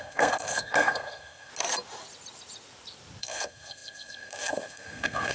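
Scattered light clicks and taps of a speed square being set and slid on a pine board, with faint pencil scratching as a line is marked.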